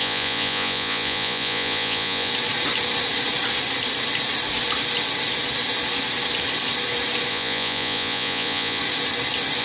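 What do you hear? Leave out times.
Maytag Centennial top-load washer filling its tub with water for the rinse: a steady, unbroken rush of incoming water.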